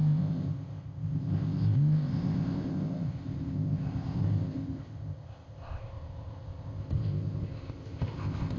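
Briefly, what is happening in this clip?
Engine of a lifted Jeep Wrangler rock crawling, revved in repeated bursts of throttle that rise and fall in pitch as it works up a steep rock ledge.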